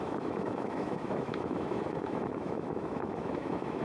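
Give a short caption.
Strong wind buffeting the microphone: a steady, gusty rush peppered with crackles and pops.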